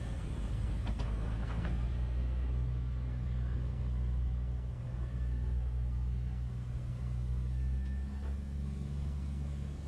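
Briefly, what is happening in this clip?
A rail vehicle's engine idling: a steady low hum whose pitch shifts a couple of times.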